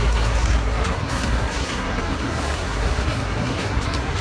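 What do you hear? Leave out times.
Silicone spatula mixing seasoned ground meat in a stainless steel bowl: soft squishing with light scrapes and taps against the bowl, over a steady low rumble.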